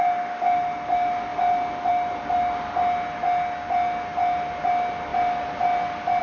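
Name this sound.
diesel train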